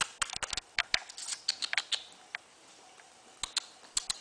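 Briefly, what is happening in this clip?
A young pet's claws clicking and pattering on a hardwood floor as it moves about and plays, in quick clusters of sharp taps.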